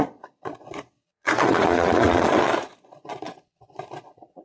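Scissors cutting off the knotted rubber neck of a slime-filled balloon: a click, then a loud rasping cut of rapid fine crackles lasting about a second, followed by faint rubbery handling sounds.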